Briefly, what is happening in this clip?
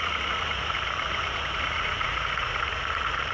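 Can-Am Spyder's engine running at road speed under a steady rush of wind and road noise.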